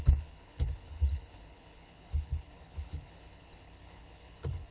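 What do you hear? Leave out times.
Typing on a computer keyboard: keystrokes heard as dull thumps with light clicks.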